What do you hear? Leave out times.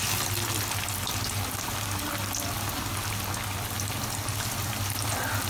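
Flour-coated fish pieces deep-frying in hot oil in an iron kadai.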